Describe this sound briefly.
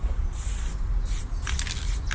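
Aerosol spray-paint can hissing in many short, separate bursts as paint goes onto a wall, over a low steady rumble.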